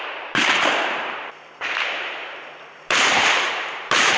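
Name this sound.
gunshot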